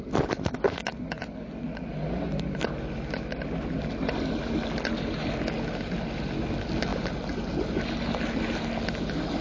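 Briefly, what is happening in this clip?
Jet ski engine running steadily while under way, with wind buffeting the microphone and water rushing past the hull.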